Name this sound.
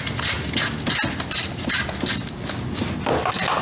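ratchet wrench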